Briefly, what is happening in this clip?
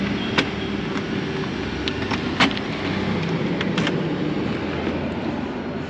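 Steady hum and rush of vehicle noise.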